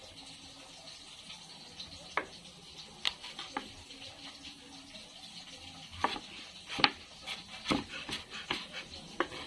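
Kitchen knife knocking on a cutting board while slicing onion: a few separate knocks at first, then more frequent ones, about one or two a second, from about five and a half seconds in. Under them runs a faint steady sizzle of calamares frying in oil.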